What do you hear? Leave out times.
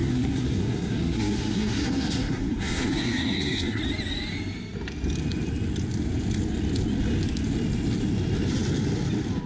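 Battery-powered Case IH ride-on toy tractor driving over concrete and grass: its hard plastic wheels rumble loudly, with a wavering high whine from the electric drive.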